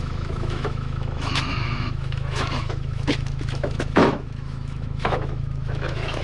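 A long awning being dragged and shifted across concrete, its casing scraping and knocking several times. The sharpest knock comes about three and a half seconds in, over a steady low hum.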